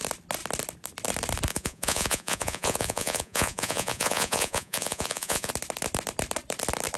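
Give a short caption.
Several Cajun Crackler noisemaker fireworks going off together, a dense, rapid run of sharp firecracker-like cracks and pops with only brief lulls.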